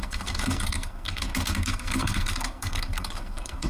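Typing on a computer keyboard: a rapid, irregular run of keystroke clicks.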